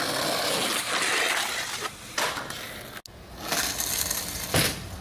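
Skateboard wheels rolling over asphalt, a rough steady noise. After an abrupt cut a few seconds in there are sharp clacks of the board, the loudest near the end.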